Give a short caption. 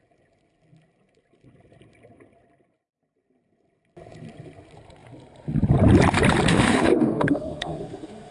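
Scuba diver's exhaled air bubbling out of the regulator, heard underwater close to a head-mounted camera.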